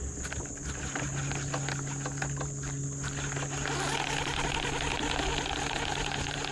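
A fishing reel being cranked to retrieve a lure, heard as a fast run of fine ticking in the second half, over a steady low hum.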